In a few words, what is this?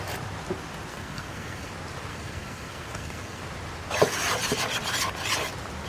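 knife chopping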